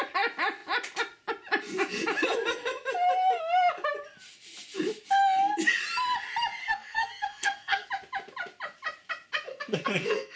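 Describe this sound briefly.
Several people laughing hard together in rapid bursts.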